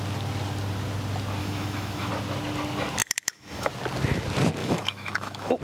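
German shorthaired pointer puppy whining, over a low steady hum, with a short sharp clatter about three seconds in.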